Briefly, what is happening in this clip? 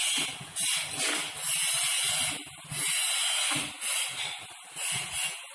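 Vegetables sizzling as they are stir-fried in a wok, with a metal spatula scraping and tossing them in about ten irregular strokes, each bringing a surge of hiss.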